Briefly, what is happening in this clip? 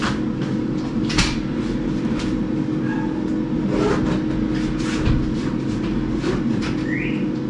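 Large stainless-steel French-door refrigerator being pushed along the floor on its casters: a steady rolling rumble broken by irregular knocks and clicks.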